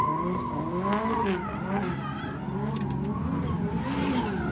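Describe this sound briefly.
A drift car's engine holds a steady note.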